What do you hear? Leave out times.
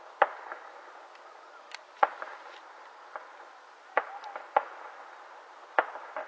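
Aerial fireworks going off.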